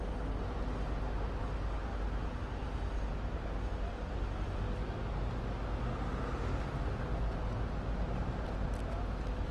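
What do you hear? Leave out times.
Mobile crane's diesel engine running steadily: a low drone with a faint even hum above it, unchanging throughout.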